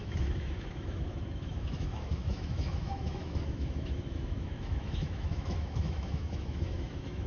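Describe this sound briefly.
Container wagons of a freight train rolling past close by: a steady rumble of steel wheels on rail, with occasional clicks as the wheels pass over the track.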